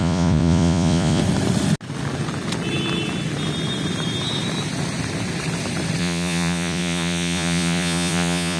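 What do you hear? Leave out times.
Rain falling on a flooded road.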